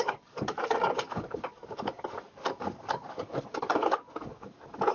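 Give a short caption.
Cordless DeWalt impact driver run in a series of short bursts, tightening the bolts of unistrut panel clamps over a glued-up board.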